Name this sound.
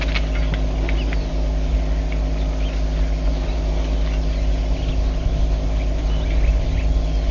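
vehicle engine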